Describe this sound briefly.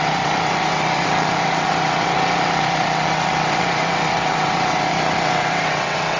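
Coleman Powermate Premium Plus 7200 portable generator's engine running steadily, powering a flux-core welder.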